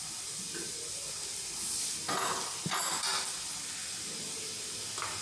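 Metal kitchen utensils (a small bowl, ladle and pan) clattering three or four times in quick succession around the middle, over a faint steady hiss, with one small click near the end.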